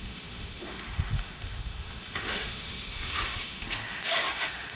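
Metal spatula scraping and pushing food across the steel top of a Blackstone flat-top griddle, a few scraping strokes in the middle, over a light sizzle of food cooking.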